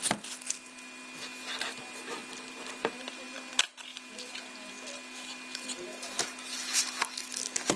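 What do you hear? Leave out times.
A sealed Panini Select hockey card box being torn open and its foil packs pulled out and handled: irregular crackling, tearing and crinkling with sharp clicks.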